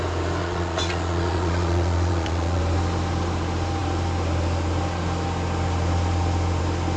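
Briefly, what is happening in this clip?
John Deere 4755 tractor's six-cylinder turbo diesel running steadily under load, pulling a mounted plough through soil.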